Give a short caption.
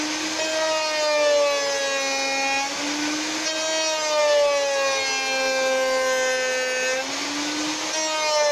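Router with a bearing-guided bit cutting tulip (yellow poplar) wood, following an MDF oval template.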